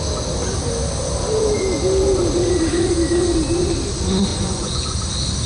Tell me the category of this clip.
Soundscapes > Nature